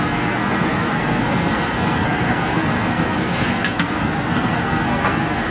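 Steady rushing background noise with a faint low hum, unbroken throughout, and a few faint light clicks about three and a half seconds in.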